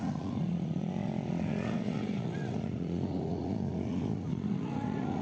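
Several dirt-bike engines running and revving at once, their pitch rising and falling.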